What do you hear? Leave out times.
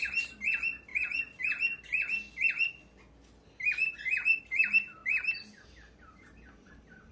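Cockatiel mating call.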